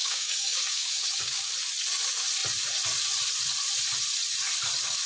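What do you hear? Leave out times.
Red snapper heads frying in hot oil in a wok: a loud, steady sizzle.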